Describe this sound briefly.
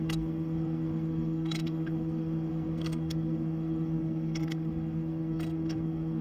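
Scattered light metallic clicks and ticks from hands adjusting the lathe while a taper is dialed in against a dial indicator, over a steady electrical hum.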